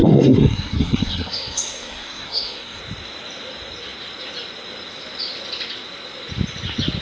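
Outdoor ambience of birds chirping now and then over a steady high insect drone. It opens with about a second and a half of loud, low, uneven rumbling noise, and there is a brief softer patch of it near the end.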